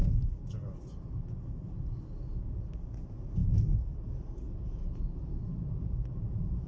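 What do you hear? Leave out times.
Road noise inside a moving car: a steady low rumble from the engine and tyres.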